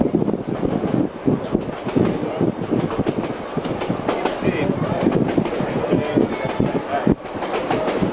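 Vintage railway carriage running along the track: the wheels clatter with rapid, irregular knocks over a steady rushing noise.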